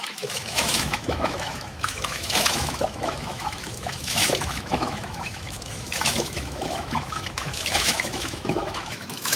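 Mugfuls of water scooped from a plastic bucket and poured over a person's head and body, splashing onto a stone floor, about five pours roughly two seconds apart.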